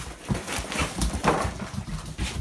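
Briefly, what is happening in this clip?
Seven-week-old puppies romping: irregular tapping and scuffling of paws and claws on a laminate floor, with the rustle of the bags they are climbing over.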